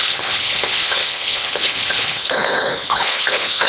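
Chicken pieces stir-frying in a wok over high heat: a loud sizzle, with a metal spatula scraping and clicking against the pan. The sizzle eases a little past halfway.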